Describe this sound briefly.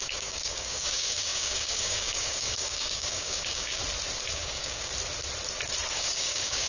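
Battered pieces deep-frying in hot oil in a wok: a steady sizzle full of small crackles.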